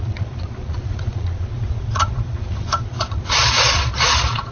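Small cordless power screwdriver driving screws into the metal bracket of a printer interface card: a few sharp clicks, then two short whirring bursts near the end as the screws run in.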